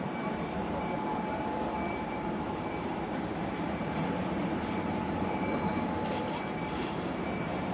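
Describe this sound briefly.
Steady engine drone of a boat under way.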